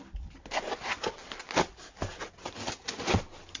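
Handling noise from a microphone, its cable and a metal shock mount being picked up and turned over: irregular rustles, small clicks and light knocks.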